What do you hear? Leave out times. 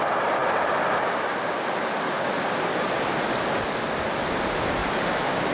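Steady rushing of river rapids.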